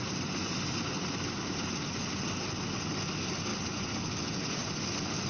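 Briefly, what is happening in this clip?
Dasmesh 9100 self-propelled combine harvester running under load while cutting and threshing wheat: a loud, steady drone of engine and threshing machinery.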